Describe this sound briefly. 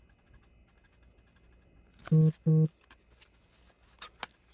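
A cardboard product box being opened and a dispenser taken out: scattered clicks, taps and rustling of packaging.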